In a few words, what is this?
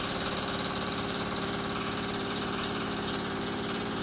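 engine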